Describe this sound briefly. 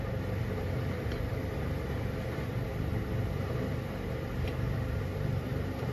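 Chicken pieces boiling in a pan of water on a gas burner, with a steady low bubbling rumble.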